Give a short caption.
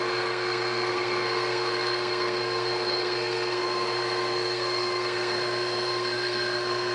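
Horizontal cutting frame on a rose engine lathe.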